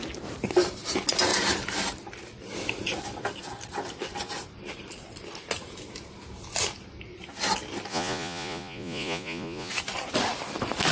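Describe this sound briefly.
Crinkling and rustling handling noises with scattered small clicks as a sandwich is handled over a plate.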